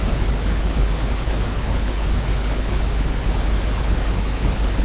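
Steady hiss with a low hum beneath it, the background noise of the narration microphone with no other sound.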